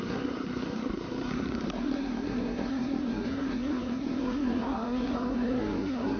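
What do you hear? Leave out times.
Motorcycle engine running steadily under load, heard from the rider's seat.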